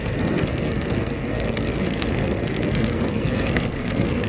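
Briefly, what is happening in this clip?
Kawasaki KLR dual-sport motorcycle riding at steady speed on a wet road in rain: a steady rush of wind and road noise, with the engine running underneath.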